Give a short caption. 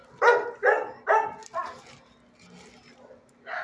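Dog barking in a shelter's kennels.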